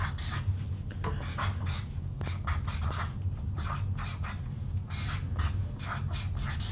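Felt-tip marker writing on a sheet of paper: short, irregular scratchy strokes as words are lettered by hand.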